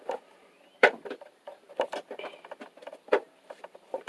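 Hands working insulated electrical wire and twist-on wire nuts while splicing a joint: soft rustling with a few sharp, irregular clicks, the clearest about a second in, at two seconds and just after three seconds.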